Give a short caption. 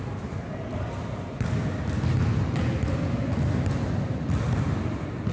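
Running footsteps and repeated ball impacts on a hard sports-hall floor as a boy works through an agility course, bouncing and throwing a basketball and dribbling and kicking a football. The impacts are sharp and irregular and ring in the bare hall, over a steady background rumble.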